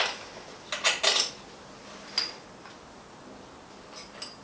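Sharp metal clinks of a spanner against an engine mounting bolt and the steel motorcycle frame: four distinct strikes in the first two and a half seconds, then a few faint ticks near the end.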